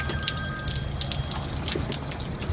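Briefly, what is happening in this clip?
Dirty water from a flexitank dripping and splashing in irregular drops over a steady low hum.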